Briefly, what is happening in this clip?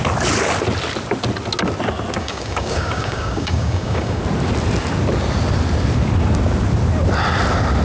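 Boat's outboard motor running under way with wind and water noise.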